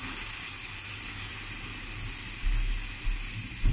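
Aerosol freeze spray hissing in one steady burst of about four seconds, cutting off near the end, as it chills a 10-milliohm sense resistor under test.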